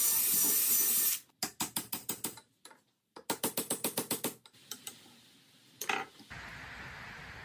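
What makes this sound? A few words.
hammer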